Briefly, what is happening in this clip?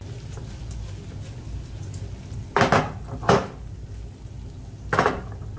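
Diced guanciale sizzling in a frying pan, with tongs clicking against the pan as it is stirred.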